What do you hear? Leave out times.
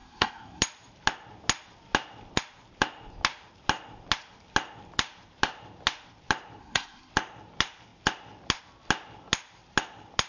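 Hand hammer forging a red-hot machete blade on a cylindrical steel anvil.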